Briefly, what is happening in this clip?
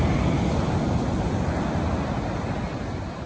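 Heavy surf from a hurricane swell: a large wave breaking with a steady roar, its whitewater rushing up the beach.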